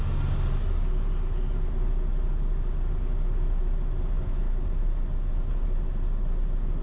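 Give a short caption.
International MaxxForce DT inline-six turbodiesel of a school bus pulling on the road, with a faint high whine riding on the engine note.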